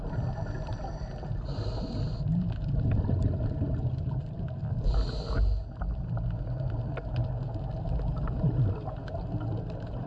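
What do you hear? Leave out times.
Scuba diver breathing underwater through a regulator.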